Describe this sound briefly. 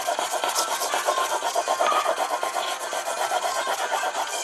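Plane iron in a roller honing guide being sharpened on wet abrasive paper: a continuous gritty rasping scrape of steel on grit as it is pushed back and forth.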